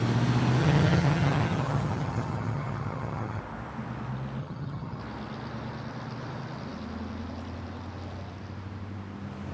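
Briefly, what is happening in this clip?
Classic cars pulling away and driving past one after another, each engine rising in pitch and loudness as it accelerates by.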